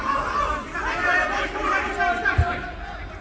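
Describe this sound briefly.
Players' voices calling across a football pitch.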